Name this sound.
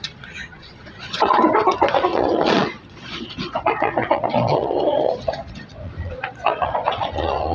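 chicken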